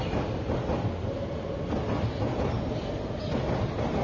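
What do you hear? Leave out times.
SMRT MRT train pulling away along the elevated track, its traction motors whining in a slowly rising pitch as it gathers speed. Its wheels click sharply and repeatedly over rail joints and points.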